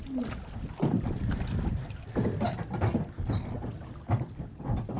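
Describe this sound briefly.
Wind buffeting the microphone over choppy water slapping against a boat hull and a floating dock, with irregular splashes and knocks.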